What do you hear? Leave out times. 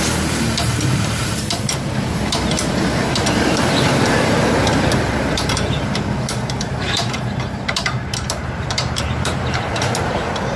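Scattered sharp metallic clicks and taps of hand tools on metal during strut removal, over a steady low engine-like hum.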